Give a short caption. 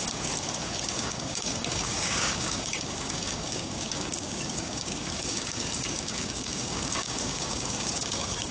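Charcoal fire burning in a grill.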